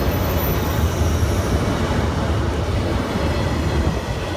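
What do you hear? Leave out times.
JR West 201 series chopper-controlled electric train passing at speed through a station.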